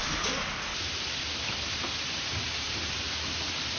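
Heavy rain falling steadily on the garden foliage and surrounding surfaces: an even, unbroken hiss.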